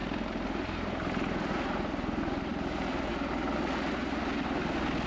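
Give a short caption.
Bell-Boeing CV-22B Osprey tiltrotor hovering in helicopter mode.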